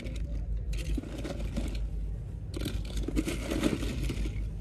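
Small die-cast metal toy cars clattering and scraping together as a hand sorts through a pile of them, in two busy spells, over a steady low rumble.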